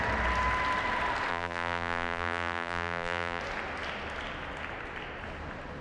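Audience applauding at the end of a figure skating program, the applause gradually dying away.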